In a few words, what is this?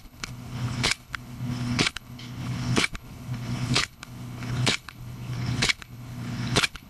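airsoft pistol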